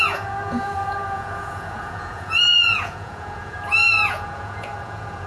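Kitten meowing three times, short high-pitched calls that each rise and then fall in pitch.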